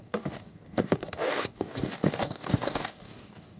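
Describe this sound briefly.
Plastic shrink wrap being torn off and crinkled on boxes of Select basketball cards, with the cardboard boxes handled and set down. It is an irregular run of crackles and rustles with sharp clicks and knocks.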